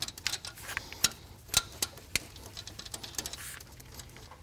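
Irregular light metallic clicks and ticks of hands and metal working the injector line nuts on a P-pump Cummins' delivery valves. A few sharper clicks stand out between about one and two and a half seconds in.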